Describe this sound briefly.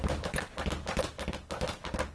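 Leather speed bag being punched in the 'linking' technique, rebounding off its wooden rebound board in a fast, continuous, even run of knocks.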